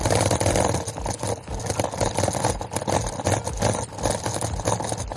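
Bicycle rolling over cobblestone paving: a loud, steady rattle made of many rapid knocks.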